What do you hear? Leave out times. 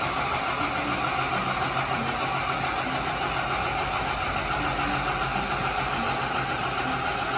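Clarke diesel fire-pump engine cranking on its starter motor without firing.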